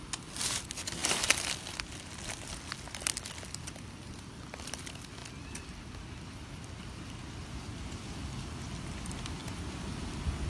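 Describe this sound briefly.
Close handling noise and crackling rustles of dry stems by the eel hole.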